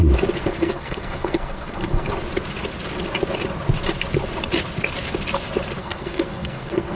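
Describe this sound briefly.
Close-up chewing and mouth sounds of a person eating rice with side dishes by hand: many small irregular wet clicks and smacks.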